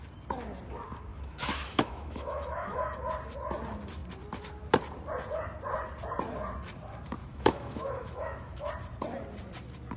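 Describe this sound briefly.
Tennis rally: sharp pops of the racket striking the ball.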